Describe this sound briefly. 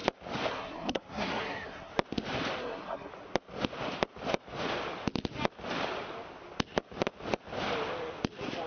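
Brothers Pyrotechnics Magneto Burst 49-shot firework cake firing.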